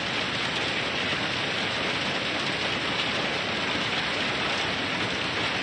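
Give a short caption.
Masses of rounded river pebbles pouring and sliding down through the unloading opening in a barge's hold, a dense, steady clatter of stone on stone.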